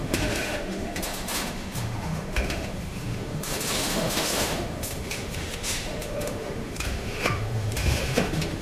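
Metal skewers and a blade scraping and clinking against an aluminium pot as cooked meat chunks are pushed off the skewers into it: an irregular run of metal scrapes and clanks.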